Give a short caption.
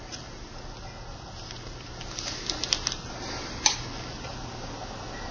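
A few light, sharp clicks and taps.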